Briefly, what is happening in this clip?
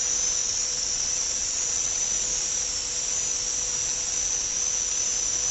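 Machinery running with a steady high-pitched whine over a steady lower hum and a hiss.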